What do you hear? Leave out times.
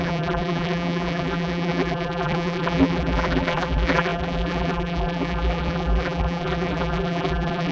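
Small two-stroke brush cutter engine running steadily at working speed, its pitch wavering a little.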